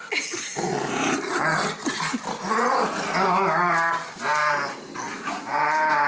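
Dogs growling in rough play over a rope tug toy, with a few longer, pitched growls in the second half.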